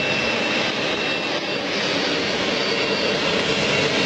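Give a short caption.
Diesel freight locomotives hauling a long container train, their steady rumble slowly growing louder as they approach.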